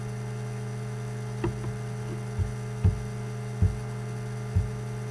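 Steady electrical mains hum on the recording, with a handful of short low thumps scattered through the middle.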